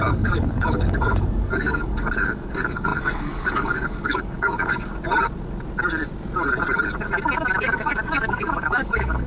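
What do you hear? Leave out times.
Low, steady road and engine rumble inside a car cabin during slow driving in traffic, with a voice-like sound running over it throughout.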